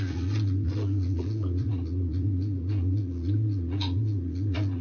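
Kitchen knife slicing through a log of rolled puff-pastry dough and touching the stone worktop: a run of light, irregular clicks and scrapes. A steady low hum sits under it.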